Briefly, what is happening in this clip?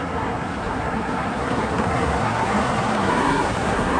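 Road traffic.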